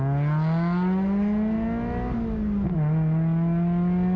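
Mazda NC Miata's 2.0-litre four-cylinder, fitted with a long-tube header and race muffler, revving up hard under acceleration, heard from the open-top cabin. About three seconds in the revs drop sharply in an upshift, and the engine pulls again in the next gear.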